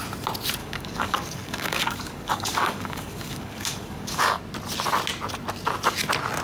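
Paper pages of a printed booklet being handled and turned: irregular short rustles and soft taps.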